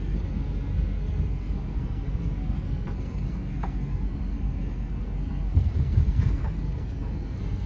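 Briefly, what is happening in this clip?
Road noise heard inside a moving car's cabin: a steady low rumble of tyres and engine.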